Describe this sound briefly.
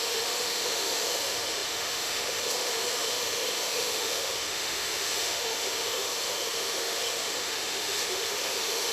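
Hand-held hair dryer running steadily, blowing air through long hair as it is blow-dried.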